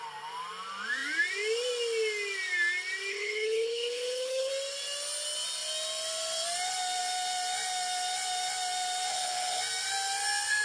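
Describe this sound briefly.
Brushless DC electric mid-drive motor spinning up with no load, its whine made of several tones that rise and fall together with motor speed.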